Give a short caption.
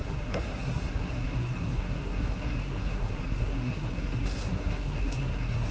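Pork belly and kimchi sizzling on a hot griddle, with the odd click of metal tongs.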